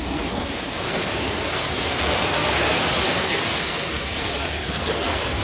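Surf washing on a shore: a steady rushing noise that swells slightly in the middle and eases off again.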